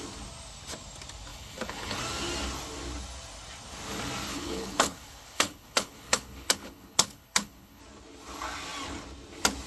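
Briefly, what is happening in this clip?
Hammer striking during bamboo fence building: sharp blows, some in quick runs of several strikes, with stretches of steady noise in between.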